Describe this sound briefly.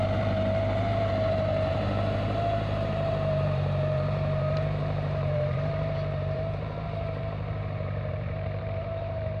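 Deutz-Fahr tractor's diesel engine running steadily under working load while pulling a Lemken Achat 70 tine cultivator through stubble, a steady drone with a whine above it that wavers slightly in pitch.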